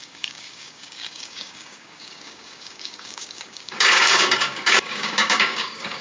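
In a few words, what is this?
grill crank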